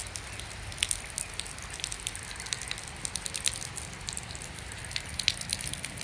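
Rain falling on a river and its bank: a steady hiss with many irregular sharp drop ticks and splats, over a low rumble.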